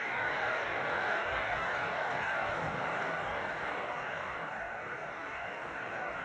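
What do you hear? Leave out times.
Keisei electric train approaching on the line.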